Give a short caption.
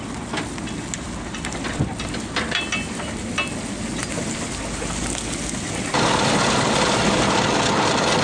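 A steam ploughing outfit at work: steady noise as the wire rope hauls the plough through the soil, a quieter stretch with a few sharp clicks and knocks.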